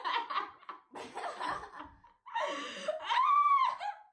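Young women laughing in several loud bursts, the last a long high-pitched squeal of laughter that rises and falls.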